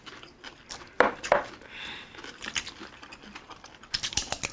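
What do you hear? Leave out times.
Several people chewing and biting into crispy deep-fried pork belly (bagnet) with its crackling skin, an irregular run of wet chewing and sharp crunches.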